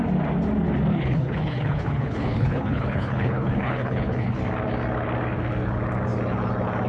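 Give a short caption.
F4U Corsair's Pratt & Whitney R-2800 radial and P-38 Lightning's twin Allison V-12 engines droning as the two propeller warbirds fly past overhead.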